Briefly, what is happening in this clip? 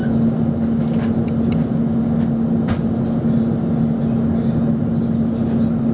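Tram interior noise.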